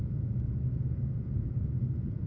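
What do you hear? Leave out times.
Jet airliner's engines at takeoff power, heard from inside the cabin: a loud, steady low rumble with a faint high whine above it.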